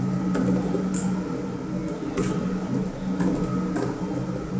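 Computer keyboard keystrokes: scattered, irregular key presses typing an email address into a login field, over a steady low hum.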